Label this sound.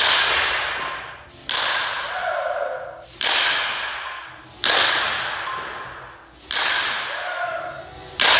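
baseball bat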